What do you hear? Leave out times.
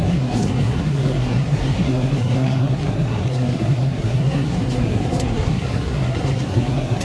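Vehicle cabin noise while driving on a gravel road: a steady low engine and tyre rumble with road hiss, and a few sharp clicks.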